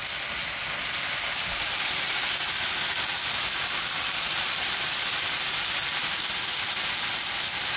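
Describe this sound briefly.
Diced potatoes frying in a pan with a steady sizzle that grows gradually louder while thick blended green salsa is poured in over them.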